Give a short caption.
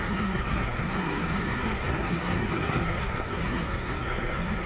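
Single-engine light aircraft's piston engine and propeller running at a steady cruise drone, heard from under the wing in the airflow, with no change in pitch or level.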